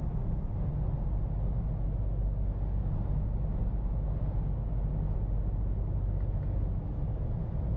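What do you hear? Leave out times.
Scania P410 truck's diesel engine running steadily while driving, with road and tyre noise.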